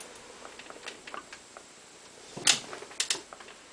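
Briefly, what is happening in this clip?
Wooden knocks, clicks and short sliding scrapes as the keyframe of a Viennese Streicher fortepiano (c1870) is handled and pushed into its case.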